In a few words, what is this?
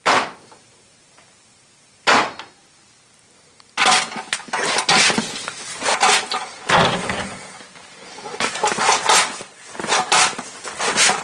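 handcuffs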